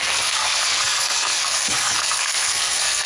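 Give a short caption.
Marinated chicken pieces sizzling as they hit hot oil in a pot and are stirred with a spoon.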